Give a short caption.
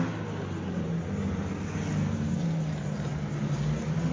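Novitec N-Largo (Ferrari F12berlinetta) 6.3-litre V12 revved hard in short blips, settling to a steady idle. It is blipped again later.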